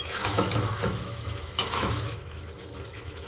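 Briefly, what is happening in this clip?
Flat metal spatula scraping and clinking against a metal pan at irregular strokes, stirring a thick chicken and jackfruit-seed curry as it is fried down, with a low sizzle under it.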